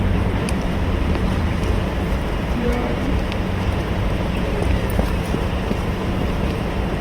Prinsessegracht, Den Haag, Pays-Bas - Ambience in the street
In the street in front of Royal Academy of Art, Zoom H3-VR